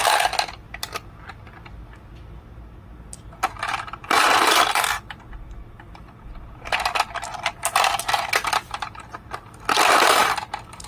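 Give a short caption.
Small plastic Hello Kitty toy slot machine played by hand: bursts of rattling plastic clicks from its lever and spinning reels.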